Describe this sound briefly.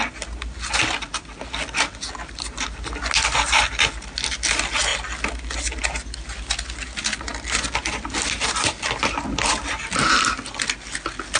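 Folded paper units of a modular origami lotus rustling and crinkling as they are handled and pushed together, in irregular bursts, with a couple of sharper paper crackles.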